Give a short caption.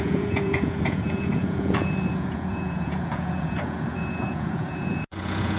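Heavy diesel trucks and construction machines running.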